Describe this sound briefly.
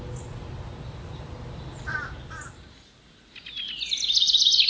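Blue jay calling.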